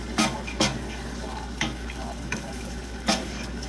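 A wooden spatula stirring a stir-fry of pork, shrimp and vegetables in a stainless steel pan, with five sharp knocks and scrapes against the metal spaced irregularly over a faint, steady frying sizzle.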